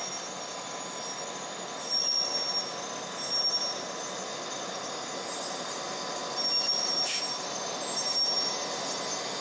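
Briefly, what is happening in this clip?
A Rhaetian Railway diesel locomotive runs slowly past with its work train of flat wagons, its engine rumbling and its steel wheels squealing on the rails in thin, high tones that come and go. The sound grows louder as the locomotive draws alongside.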